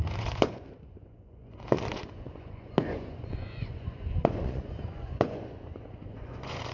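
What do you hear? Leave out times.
Fireworks display shells bursting one after another.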